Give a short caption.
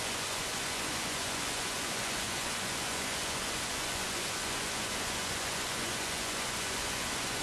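Steady, even hiss like static, unchanging in level, with no other sound.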